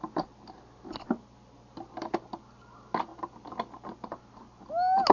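Scattered light clicks and knocks of handling, then about five seconds in a child's high voice cries out with a rising pitch, and again near the end.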